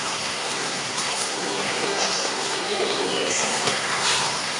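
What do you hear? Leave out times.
Steady outdoor ambience hiss with a few high, thin whistled calls.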